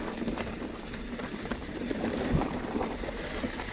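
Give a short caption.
Wind rumbling on the camera microphone as an enduro mountain bike rides fast down a smooth dirt track.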